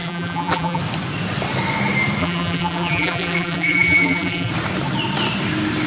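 Outdoor ambience with short, high chirping calls scattered through it, some falling in pitch, over a low steady background noise; a sharp click about half a second in.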